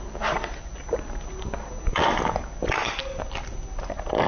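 Close-miked drinking through a straw from a drink carton: a few short sips and swallows, spaced a second or so apart.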